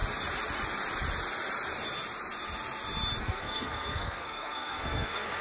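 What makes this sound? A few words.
vacuum cleaner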